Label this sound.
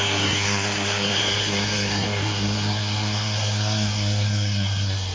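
truck engine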